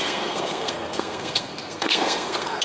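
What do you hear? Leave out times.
A tennis rally on a hard court.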